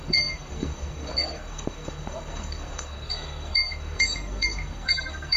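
Small goat bells tinkling faintly, a dozen or so short irregular clinks as the animal moves and grazes.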